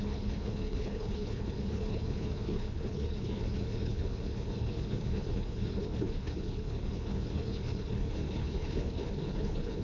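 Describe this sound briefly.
A railbus's diesel engine running steadily while the railbus travels along the line, heard from a camera on its front.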